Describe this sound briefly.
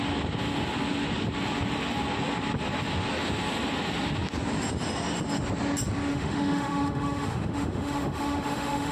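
A moving passenger train heard from an open coach doorway: a steady loud rumble of the wheels on the track, with a low hum and scattered clacks.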